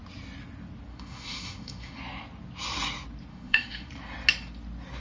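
A metal fork clinking against a glass food container while noodles are eaten, with two sharp clinks close together near the end and softer eating sounds before them.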